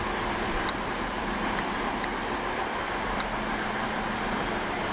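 Steady railway-station noise: a diesel regional train's engine running with a constant low hum under a broad rushing hiss, and a few faint clicks.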